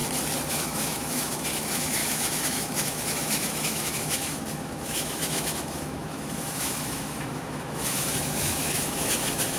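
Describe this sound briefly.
A plastic-gloved hand crumbling and spreading grated boiled potato into a ceramic baking dish.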